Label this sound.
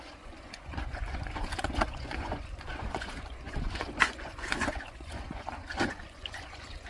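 water pump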